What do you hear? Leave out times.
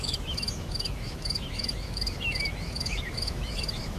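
Outdoor nature ambience.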